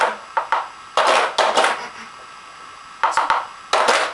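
Plastic Dog Twister treat puzzle knocking and clattering as a dog paws and noses at its sliding lids to get at the treats: a string of sharp knocks in two bunches, the first in the opening two seconds and the second near the end.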